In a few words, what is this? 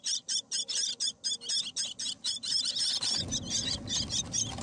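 myna chicks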